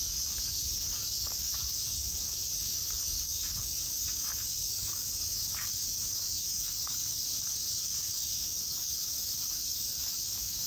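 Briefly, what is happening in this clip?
Steady high-pitched chorus of insects, with footsteps clicking lightly throughout.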